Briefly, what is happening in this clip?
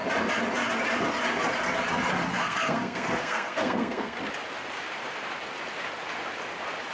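Steady rain, an even hiss.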